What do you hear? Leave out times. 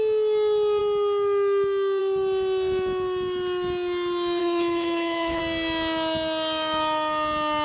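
Federal Electric Fedelcode Model 1 electromechanical warning siren sounding a short blast.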